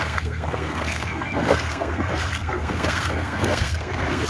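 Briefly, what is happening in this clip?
A person wading through floodwater.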